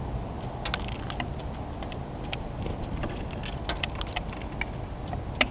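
White-breasted nuthatch pecking and picking through sunflower seeds in a wooden log trough feeder: irregular sharp taps and clicks of beak and seed on wood, over a steady low rumble.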